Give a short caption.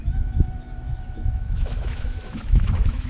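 Low rumbling wind noise buffeting the boat-mounted camera's microphone.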